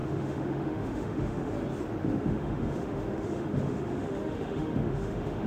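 Marker pen writing on a whiteboard: short faint strokes and squeaks as a word is written, over a steady low background hum.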